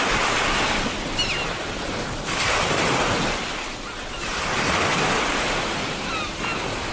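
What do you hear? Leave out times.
Ocean waves breaking and washing on a shore.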